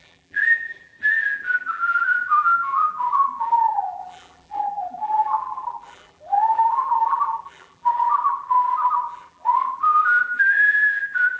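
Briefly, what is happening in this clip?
A man whistling a tune through pursed lips, a single clear tone stepping up and down in short phrases, with quick clean jumps between notes made with the tongue (warbling).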